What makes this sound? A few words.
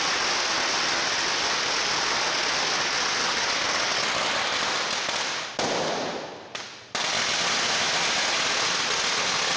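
firecracker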